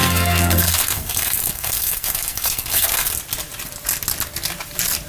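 Foil trading-card pack wrapper crinkling and tearing as it is pulled open by hand, a quiet, irregular crackle.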